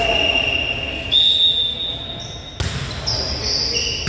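Sneakers squeaking on a hardwood gym floor, with two sharp hits of a volleyball about three seconds in and near the end.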